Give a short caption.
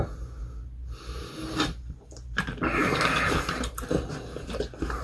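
A person breathing out heavily after a long drink of soda.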